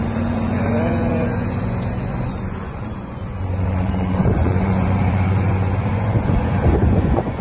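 Heavy truck's diesel engine running, heard from inside the cab as the truck pulls away. About two and a half seconds in, the engine note drops out briefly and then picks up again, as with a gear change.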